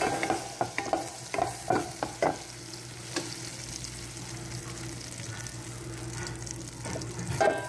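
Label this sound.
sizzling butter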